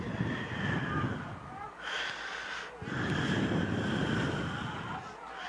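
Two faint, low rushes of noise on the microphone, each about two seconds long, over faint distant sounds from the field.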